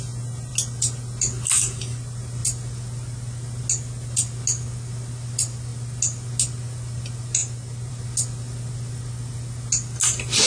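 Computer mouse and keyboard clicks, sparse and irregular, over a steady low electrical hum, with a sharper click about one and a half seconds in and a louder cluster of clicks near the end.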